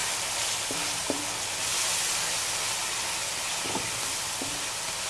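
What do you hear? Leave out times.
Chopped tomatoes frying in oil with onion and spice masala in a metal wok, sizzling steadily while a wooden spoon stirs them.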